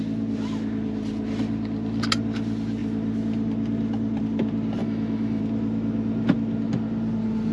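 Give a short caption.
Lotus Emira's supercharged 3.5-litre V6 idling steadily.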